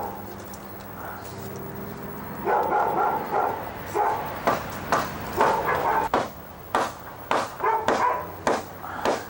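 A dog barking repeatedly, short barks about two a second from about three seconds in.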